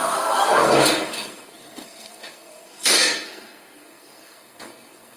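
GYG elevator car's sliding doors running shut with a rushing noise for under two seconds, then one sharp, loud clunk about two and a half seconds in, followed by a faint click near the end.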